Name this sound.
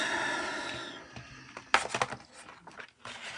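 paper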